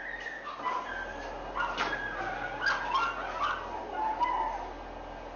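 Dogs whimpering and yelping in distress, overlapping high-pitched whines that rise and fall, with a few sharp knocks among them.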